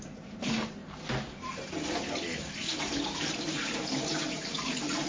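Two sharp knocks about half a second apart, then water running steadily from a tap into a sink.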